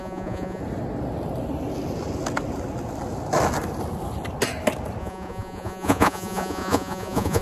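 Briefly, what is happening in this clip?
Skateboard wheels rolling on rough concrete.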